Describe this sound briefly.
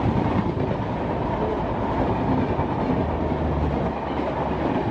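High-speed express train of passenger coaches passing close by.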